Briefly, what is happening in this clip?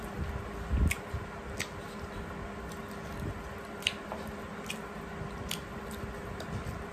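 Two people eating rice and curry with their bare hands from metal plates: wet squishing of food being mixed by fingers, and chewing, with scattered light clicks against the plates.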